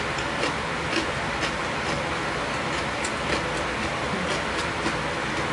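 Close-miked eating: irregular, sharp, wet mouth clicks and smacks of chewing, about two a second, with a louder click near the end as chopsticks pick food from the pot, over a steady background hiss.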